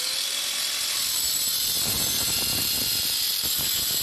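Handheld angle grinder switched on, starting up sharply and running at full speed with a loud high whine. From about one and a half seconds in its cutting disc bites into a white PVC water pipe, adding a rough grinding rasp.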